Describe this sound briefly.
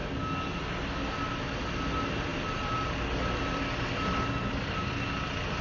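Reversing alarm of a Mercedes-Benz Citaro passenger shuttle bus beeping repeatedly at a steady pace, over the low running of the bus's engine on a ferry's enclosed vehicle deck.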